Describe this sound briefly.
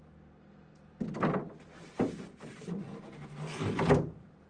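A new wooden soundboard being set into the rim of a Steinway model B grand piano, with wood-on-wood knocks and scrapes in three short clusters.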